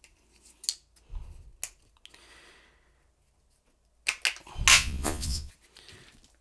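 Old AA batteries being taken out of a plastic lock battery tray: a few light clicks, then a louder bout of clicking, knocking and rattling about four and a half seconds in.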